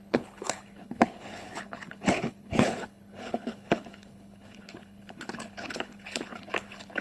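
Homemade glue slime being mixed and squished in a plastic container: irregular sticky clicks, squelches and crackles, over a faint steady hum.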